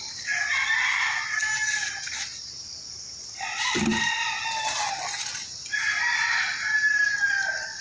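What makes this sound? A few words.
rooster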